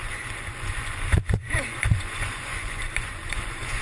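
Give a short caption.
Mountain bike ridden over a rough grass-and-dirt trail, heard through a camera mounted on its handlebars: a steady low rumble full of irregular jolts and knocks from the bumps, over a hiss of tyre and wind noise.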